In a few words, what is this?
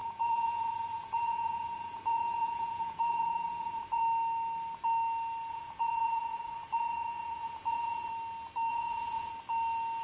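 crossing bell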